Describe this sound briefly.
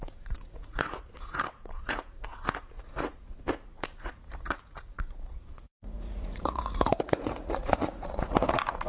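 Close-miked eating sounds: chewing with sharp crunching clicks.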